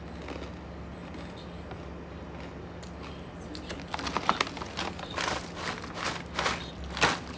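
A steady low background hum, then from about three and a half seconds in, irregular crinkling and crackling of plastic packaging being handled.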